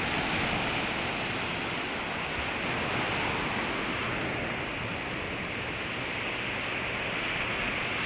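Small Lake Michigan waves breaking and washing up the beach: a steady surf noise that swells and eases gently.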